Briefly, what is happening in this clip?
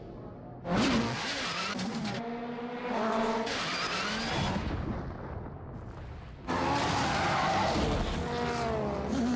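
Racing touring car engines revving hard, the pitch climbing and dropping as they change gear, in three abrupt, cut-together passes.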